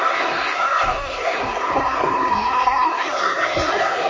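A crowd of children chattering and calling out at once, many voices overlapping.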